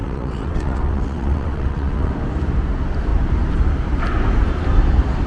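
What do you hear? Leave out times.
Steady low rumble of road traffic on the Sydney Harbour Bridge overhead.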